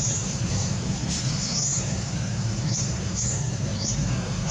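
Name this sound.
bird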